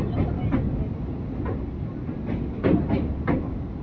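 Passenger train coach running over a riveted steel truss railway bridge, heard from the coach doorway. There is a steady low rumble, with sharp wheel clacks at uneven intervals; the loudest come about three seconds in.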